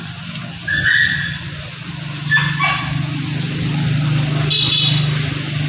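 Dogs giving a few short, high yips and barks: one about a second in, a couple around two and a half seconds, and another near five seconds. Under them runs a steady low hum that grows louder from about two seconds in.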